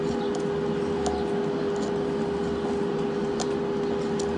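A steady hum holding one pitch, with a few faint soft clicks from someone chewing and picking food apart with their fingers.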